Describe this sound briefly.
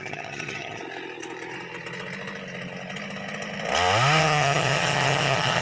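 Petrol chainsaw cutting through a log at full throttle.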